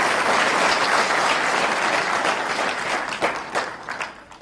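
A large audience applauding, a dense patter of clapping that thins to scattered separate claps and dies away near the end.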